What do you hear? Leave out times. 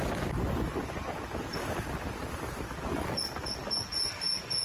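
Engine and road noise of a vehicle riding through city traffic, a steady rumble.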